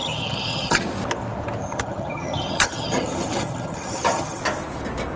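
Plastic air filter cover being twisted and seated in the compressor housing, giving two sharp clicks about two seconds apart.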